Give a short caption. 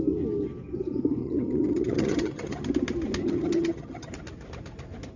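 Domestic fancy pigeons cooing over and over, low rolling coos that overlap.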